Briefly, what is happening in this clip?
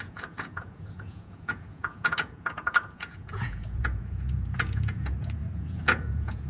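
Hand tools clicking and clinking against metal parts in a truck's engine bay, an uneven run of small clicks with a few louder knocks.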